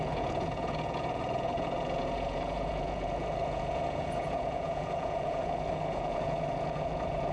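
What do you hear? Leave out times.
Go-kart engine running steadily while the kart drives, heard up close from the kart itself, its pitch wavering slightly.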